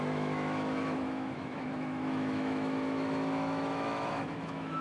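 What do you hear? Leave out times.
Bentley Continental GT3's twin-turbo 4.0-litre V8 racing engine pulling hard under acceleration, its note rising.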